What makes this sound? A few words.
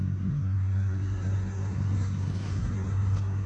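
vehicle engine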